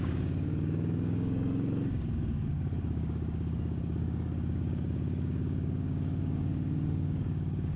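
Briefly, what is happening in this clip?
Harley-Davidson V-twin motorcycle engine running under way.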